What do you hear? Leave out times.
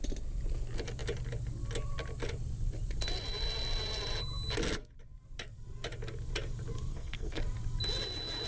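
Clicks and clinks of metal parts and tools being handled while a new carburetor is fitted to a small engine.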